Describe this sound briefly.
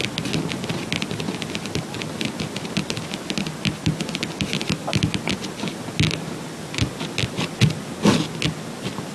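Painted fingernails tapping on a tabletop. It starts as quick flurries of light taps.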